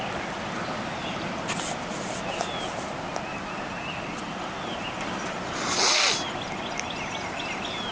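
A single short splash on the lake water about six seconds in, over quiet open-air background with faint scattered bird chirps.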